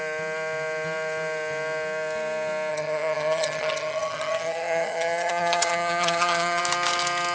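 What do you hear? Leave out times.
Ambiano vacuum sealer's pump running steadily as it draws the air out of a bag of ribs.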